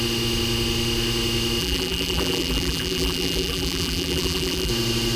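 Dropmaster DM12 vacuum pump running steadily, a constant hum with a steady high tone, pulling vacuum on the sprinkler pipe so the head can be changed without water spilling.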